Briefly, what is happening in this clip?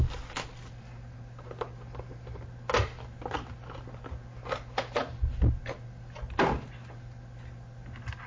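Handling noises of a sealed trading-card box and its pack being opened: irregular clicks, taps and knocks with some soft rustling, over a steady low electrical hum.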